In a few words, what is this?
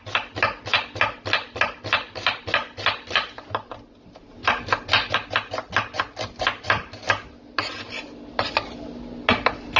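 knife chopping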